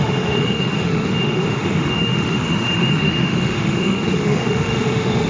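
F-22A Raptor's twin Pratt & Whitney F119 turbofan engines running steadily as the jet taxis: a constant jet rumble with a steady high whine on top, its lower tone rising slightly near the end.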